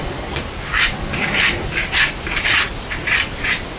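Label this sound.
painting strokes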